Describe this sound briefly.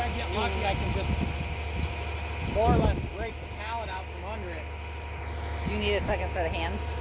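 Knocking and scraping as a steel baler leg is worked loose from a hole in a wooden pallet.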